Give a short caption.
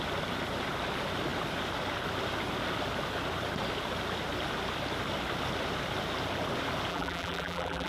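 Shallow stream flowing over rocks: a steady rush of running water.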